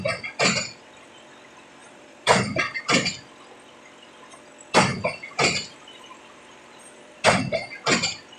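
Pile-driving hammer striking a PHC (prestressed concrete) spun pile: a loud metallic clanging blow about every two and a half seconds, each followed by a quicker, weaker knock from the rebound, five blows in all.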